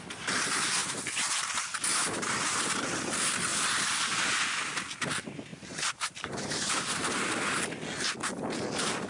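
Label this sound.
wind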